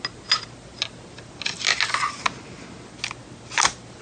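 The steel slide of a CZ75 SP-01 pistol being fitted and slid back onto its frame rails. It gives a series of sharp metal clicks, with a short scrape of metal on metal about two seconds in.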